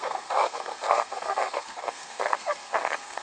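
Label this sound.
rat breathing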